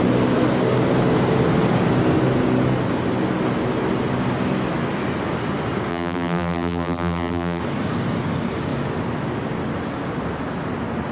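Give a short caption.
Steady city road traffic.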